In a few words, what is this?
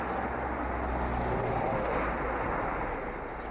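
wind noise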